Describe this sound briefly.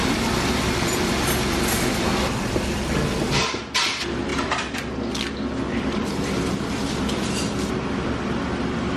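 Steady low mechanical hum of commercial kitchen equipment.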